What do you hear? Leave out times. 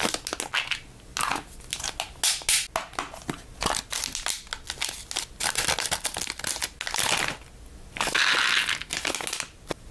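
Plastic snack bags crinkling and crackling in the hands as pet-treat pouches are handled and opened. Dense irregular crackles run throughout, with a few longer swishes.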